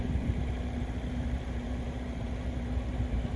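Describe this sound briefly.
Kubota mini excavator's diesel engine running steadily.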